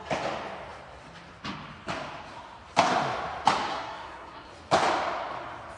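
Padel rally: about six sharp hits of the ball against rackets and the court, the loudest in the middle, each ringing on in a large covered hall.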